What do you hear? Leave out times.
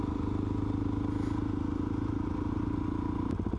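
Suzuki DRZ400S's single-cylinder four-stroke engine running steadily under the rider.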